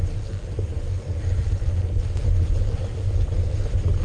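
Low, uneven rumble of a GoPro riding along on a mountain bike over a snowy trail: wind buffeting the microphone and the bike's tyres and frame shaking over the ground.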